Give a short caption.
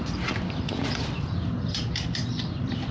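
Scattered light clicks and taps of tools being handled.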